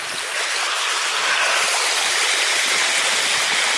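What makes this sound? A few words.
waterfall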